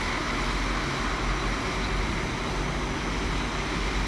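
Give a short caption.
An ICE-T high-speed train at a platform.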